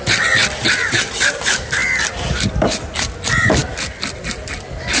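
A blade scaling a green jobfish: quick repeated scraping strokes against the scales, several a second, with a few heavier scrapes in the second half.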